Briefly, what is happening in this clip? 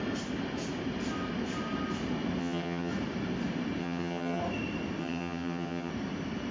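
A PKP Intercity passenger train running past close by at speed: a steady, loud rumble of coaches on the track.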